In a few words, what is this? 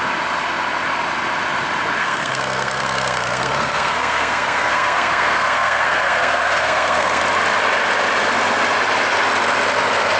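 tractor engine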